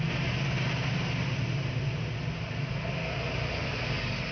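Steady low mechanical drone with a hiss above it, easing off slightly toward the end.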